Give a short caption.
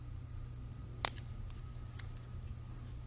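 Roll of aluminium foil tape being handled as fingers pick at its edge to peel it, the stiff foil giving a few sharp clicks and crinkles.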